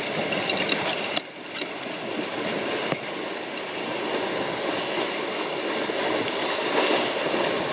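Loud, steady rush of gale-force wind on the microphone mixed with water and spray rushing along the deck and hull of a Farr 30 racing yacht sailing fast in gusts of 30 to 40 knots, easing briefly about one and a half seconds in.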